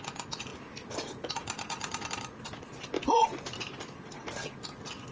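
Rapid light clicking of chopsticks and spoons against porcelain bowls, with small eating noises. About three seconds in, one brief rising vocal sound is the loudest thing.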